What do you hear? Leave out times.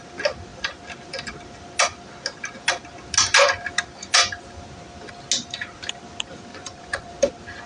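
Light, irregular clicks and knocks of small plastic and metal toy train parts being handled: the plastic coach body, its black chassis and small metal pieces tapped and set down on a table, with a few louder knocks. A faint steady hum runs underneath.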